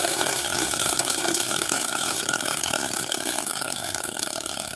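Homemade prize wheel, a large caster wheel on a wooden stand, whirring as it spins freely after a hand spin. The sound slowly dies down as it slows and begins to break into separate clicks near the end.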